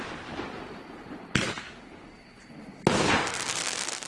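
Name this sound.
firework cake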